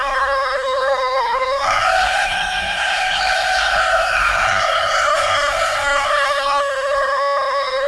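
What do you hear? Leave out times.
Fire truck siren wailing.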